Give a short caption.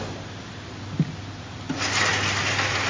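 A few handling clicks and a sharp knock from the pistol and magazine.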